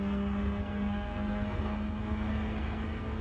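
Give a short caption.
Mazda MX-5 race car's four-cylinder engine under hard acceleration, its pitch climbing slowly and dropping sharply several times with gear changes and lifts for corners.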